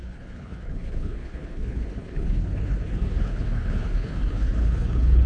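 A road vehicle passing close by, its engine and tyre noise as a low rumble that swells from about halfway through and is loudest near the end.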